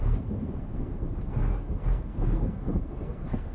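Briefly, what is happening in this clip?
Scania truck's diesel engine running as the truck creeps forward at walking pace.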